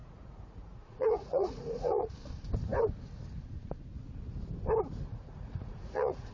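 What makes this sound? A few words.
dog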